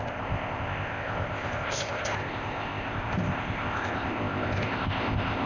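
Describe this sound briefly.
Jet engines of a Lufthansa Airbus A380 on landing approach: a steady rushing noise with a thin high whine, both growing gradually louder as the airliner comes closer.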